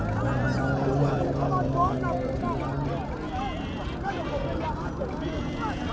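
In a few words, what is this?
vehicle engine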